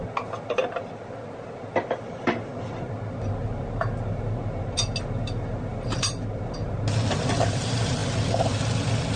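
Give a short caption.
Kitchen knife cutting an apple into chunks on a wooden cutting board.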